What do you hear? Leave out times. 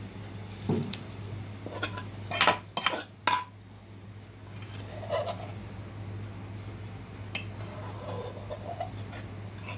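Metal spoon scraping and clinking against a metal pan as fried onions are scooped out of the oil.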